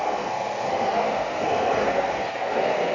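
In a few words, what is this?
train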